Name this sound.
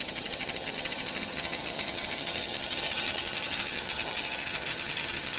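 moped engine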